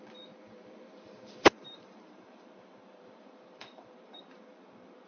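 Steady hum from an ultrasound scanner, with a few short, faint high beeps from its console. One sharp click about one and a half seconds in is the loudest sound.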